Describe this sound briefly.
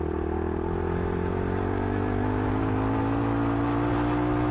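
Mitt 278 125cc scrambler's single-cylinder engine, ridden off-road.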